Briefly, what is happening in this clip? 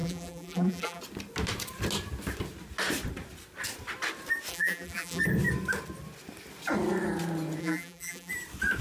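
Three-week-old Siberian husky puppies playing: small growls, high squeaks and whimpers, with frequent clicks and knocks from their paws and bodies on the wooden floor.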